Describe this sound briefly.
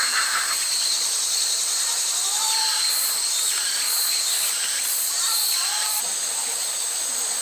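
Crickets and other insects chirping in a steady, high-pitched chorus.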